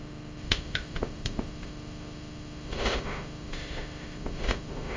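Sharp metallic clicks and knocks of a breaker bar, extension and socket working on the crankcase bolts of a Honda VFR800 engine as they are broken loose, the loudest knock about two and a half seconds in.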